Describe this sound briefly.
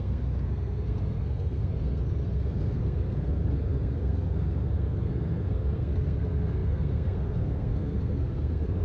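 Jet airliner taking off, heard from inside the cabin: a loud, steady engine roar with a heavy low rumble through the takeoff roll and into the climb-out.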